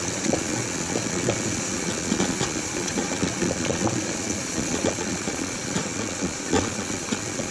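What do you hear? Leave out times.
Water at a rolling boil in an electric rice cooker: a steady bubbling hiss with frequent small, irregular pops.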